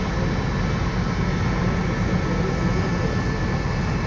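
Steady rumble and rush of a train in motion, heard from on board, with a faint high steady whine above it.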